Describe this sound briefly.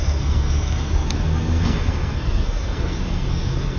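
Outdoor street ambience: a steady low rumble of traffic, with small birds chirping repeatedly over it.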